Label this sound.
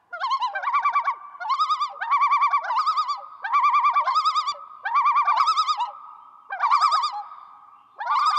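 bird call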